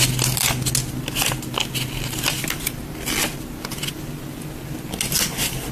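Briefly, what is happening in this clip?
Paper sticker being peeled off its backing and pressed onto a notebook page: quiet, scattered paper crackles and sharp clicks.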